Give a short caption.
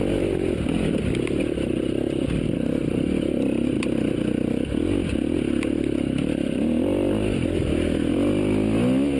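Off-road enduro motorcycle engine heard close up from the bike being ridden, its revs rising and falling constantly over a rough dirt trail.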